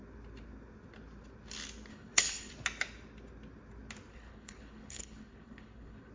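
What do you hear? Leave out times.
Hand tools working T30 Torx bolts loose from a plastic engine cover: irregular sharp clicks and clinks of a ratchet and metal tools, with a few louder knocks.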